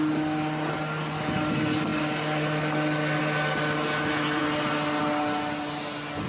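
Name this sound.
goat hooves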